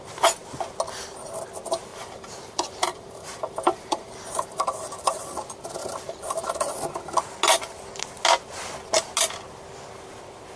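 Small clicks, taps and light scrapes of a rusty axe head, a steel ruler and a paint marker being handled on a wooden workbench, with two sharper knocks about seven and a half and eight and a half seconds in.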